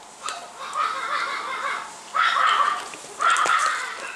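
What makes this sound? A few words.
dog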